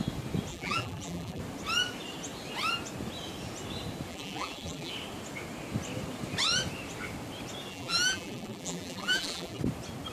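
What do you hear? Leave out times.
Australian magpies calling.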